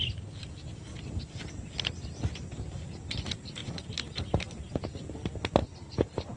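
Handling noise of a handheld camera: fingers tapping and rubbing on the body, heard as irregular clicks and knocks over a low steady rumble.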